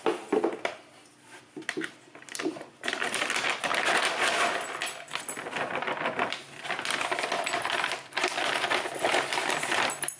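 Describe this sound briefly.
Dry dog kibble rattling into a bowl and a Scottish terrier eating it, with many sharp clicks and rattles of kibble against the bowl.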